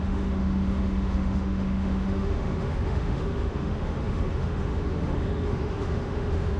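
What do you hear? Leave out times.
Electric hybrid car ferry's propulsion machinery running as the ferry manoeuvres in to the quay: a steady low rumble with humming tones that shift pitch.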